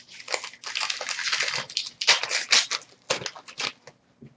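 Plastic wrapper of a trading-card pack crinkling and tearing as it is opened by hand: a continuous rustle for about a second, then a string of short crinkles.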